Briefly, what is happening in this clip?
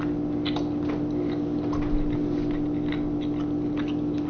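A person chewing a mouthful of hot baked lake trout with the lips closed: scattered small wet mouth clicks over a steady low hum.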